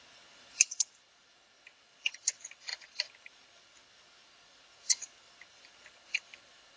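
Computer keyboard keys clicking as a command is typed, in short irregular runs with pauses: a couple of keystrokes about a second in, a quick run around two to three seconds in, then single keystrokes near the end.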